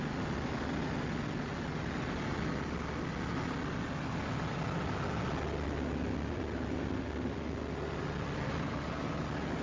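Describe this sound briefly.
Cockpit sound of a 1946 Ercoupe 415-C in flight with the windows open: the steady drone of its small piston engine and propeller under rushing air.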